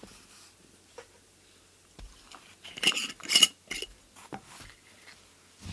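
Glass jar being handled on the floor: a few light knocks, then a burst of glass clinks about three seconds in, followed by smaller taps.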